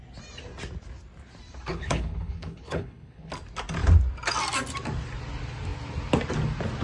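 Scattered clicks and knocks from handling, then a brass lever door handle pressed and a wooden door opened about four seconds in: a low thud with the latch clicking, followed by a short scraping rush.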